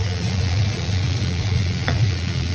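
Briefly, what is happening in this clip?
Tempura-battered courgette sticks deep-frying in hot oil in a frying pan.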